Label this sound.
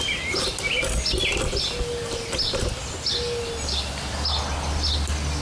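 ambience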